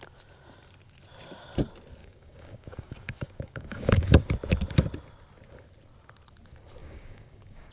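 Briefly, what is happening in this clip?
Intermittent knocks, thumps and scrapes on a plastic fishing kayak as a caught largemouth bass and a measuring board are handled.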